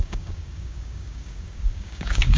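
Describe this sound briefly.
Handling noise of a phone being picked up and repositioned.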